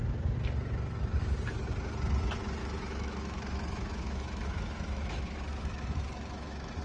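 An engine idling steadily with a low rumble.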